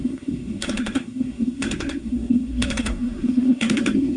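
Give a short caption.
Wallach Fetal2EMR fetal monitor running.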